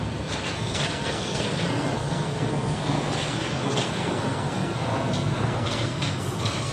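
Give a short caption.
London Underground Central line 1992 Stock train running into the platform and slowing to a stop. Loud rumble of wheels on rail with scattered clicks, and a falling whine as it brakes.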